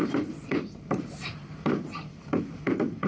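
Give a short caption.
Rope-tensioned toy side drum struck with two sticks.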